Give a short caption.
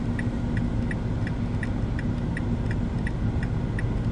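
Inside a moving car: a steady road and engine rumble.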